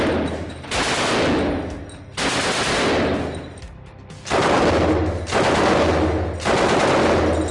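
Knight's Armament AMG belt-fed machine gun firing full-auto bursts of True Velocity 6.8 TVCM composite-cased ammunition: about seven bursts of roughly a second each, with short pauses between them.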